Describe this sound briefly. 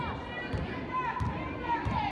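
A basketball dribbled and bouncing on a hardwood gym floor, under players, coaches and spectators calling out in a large, echoing gym.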